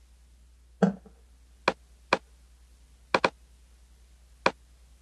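Computer mouse clicks on a quiet background: about five separate sharp clicks and a quick double-click near the middle. The first click comes with a soft low thump.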